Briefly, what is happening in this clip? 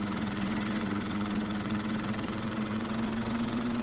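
Toro Turfmaster 30-inch walk-behind mower's Kawasaki FJ180V single-cylinder engine running at full throttle, cutting and side-discharging long grass, loud.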